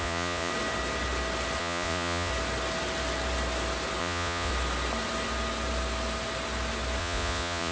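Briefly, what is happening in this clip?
Heavy rain falling steadily, with an uneven low rumble beneath it and a faint steady ringing tone running through it.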